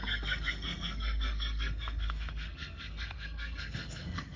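A small child's high-pitched giggling, a rapid run of short laughs about six a second that slowly fades out near the end.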